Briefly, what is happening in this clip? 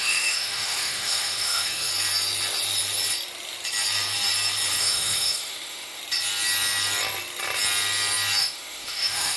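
Angle grinder with an abrasive disc grinding and shaping a wooden sculpture, throwing off dust. Under the motor's steady whine, the rasp of the disc on the wood swells and dips again and again as it is pressed on and eased off in repeated passes.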